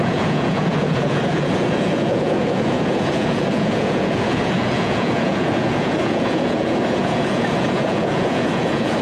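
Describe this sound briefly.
Freight train's covered hopper cars rolling past, a loud, steady noise of steel wheels running on the rails.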